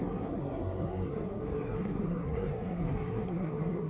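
Navy helicopter flying low over open water, its rotor heard as a steady low rumble.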